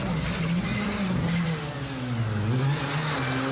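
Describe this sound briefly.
Rally cars' engines revving hard and falling back through gear changes as they pass, heard in several separate shots with sudden cuts between them.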